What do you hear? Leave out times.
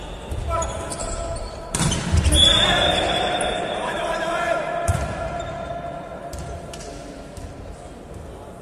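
Volleyball being hit and bouncing on a hard sports-hall court, sharp slaps that echo round the large hall, with players and spectators shouting.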